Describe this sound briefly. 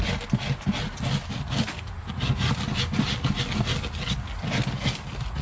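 CanaVac central vacuum power unit motor running, switched on to shake the dirt loose from its filter bag, while the plastic trash bag held around the unit rustles and crinkles.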